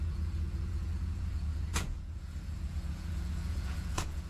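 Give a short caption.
A steady low engine hum.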